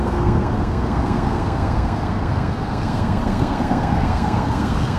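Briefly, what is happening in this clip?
Road traffic passing on a rain-wet street: a steady hiss of tyres and engines.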